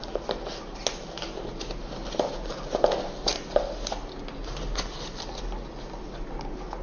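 Unboxing handling noise from a cardboard watch box: scattered light clicks, taps and rustling as the soft packing insert is pulled out and the watch is lifted from the box.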